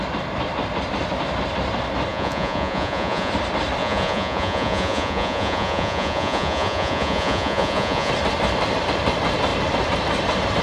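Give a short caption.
A Chichibu Railway ore freight train of black hopper wagons rolling steadily past, its steel wheels clattering on the rails in a continuous run.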